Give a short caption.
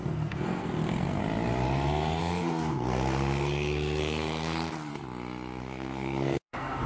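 Motorcycles riding past one after another, engines revving, their pitch rising and falling as each goes by. The sound cuts out abruptly for an instant several times.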